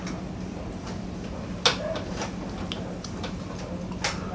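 Close-miked eating: a mouthful of rice and kangkong chewed with sharp, irregular lip smacks and wet mouth clicks, the loudest about one and a half seconds in and another near the end. A steady low hum runs underneath.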